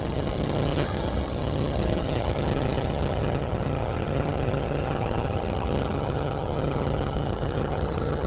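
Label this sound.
chainsaw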